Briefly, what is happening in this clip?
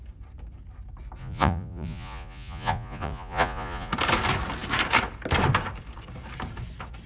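Self-adhesive architectural vinyl film being handled: its paper backing liner rustles and crinkles as it is peeled away, and the film is rubbed down by hand onto a drawer front.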